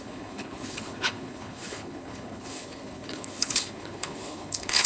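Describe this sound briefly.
Irregular sharp clicks and taps of plastic and metal as the fan and grille of a laptop cooling pad are handled and worked at with a small screwdriver.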